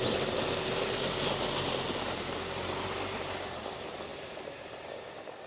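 Jeep Wrangler driving slowly along a gravel track, its engine running steadily as the tyres roll over gravel. The sound fades out gradually over the last few seconds.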